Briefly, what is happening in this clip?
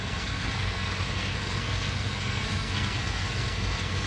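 Heavy diesel engines of a John Deere CH570 sugarcane harvester and a New Holland tractor running steadily under load while cutting and loading cane, a deep even drone with a faint high whine.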